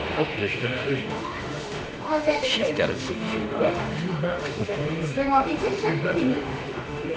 neoscenes: Bill Johnsons Big Apple Steakhouse